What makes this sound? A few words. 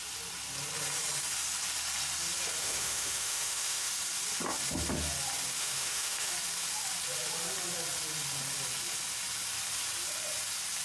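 sizzling food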